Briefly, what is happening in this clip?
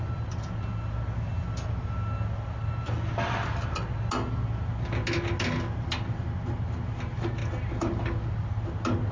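Screwdriver and small screws clicking and tapping on the steel wall of a pellet grill barrel as the temperature sensor is unscrewed.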